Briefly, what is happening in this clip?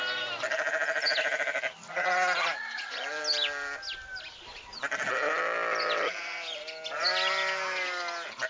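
Sheep bleating over and over, long wavering calls overlapping one another.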